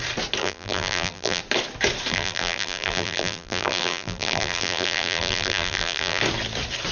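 Fingers mixing a thick, wet shower-gel and baking-soda slime in a plastic tub: irregular squishing with quick sticky clicks and crackles.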